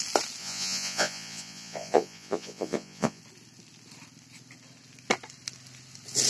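Metal spatula stirring and scraping shredded vegetables in a steel kadhai over a faint sizzle, with irregular clicks of the spatula against the pan and a louder scrape near the end.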